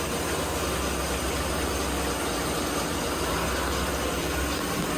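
Steady low machinery hum with an even background noise and a faint constant tone; the low hum weakens near the end.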